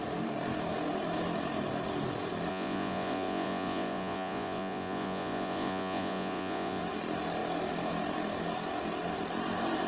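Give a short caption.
Motorcycle engine running hard at steady, high revs as it circles the vertical wall of a wall-of-death barrel, the sound enclosed by the drum.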